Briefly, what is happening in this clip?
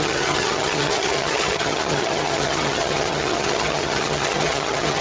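Holi festival drums and a crowd, heard as a loud, steady wash of noise with no clear beat.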